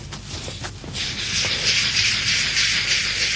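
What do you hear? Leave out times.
Hand sanding of a stucco-marble (scagliola) surface.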